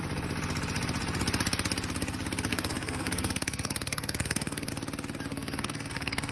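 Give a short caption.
Yanmar TF150 single-cylinder diesel on a two-wheel walking tractor running steadily under load as it pulls a trailer.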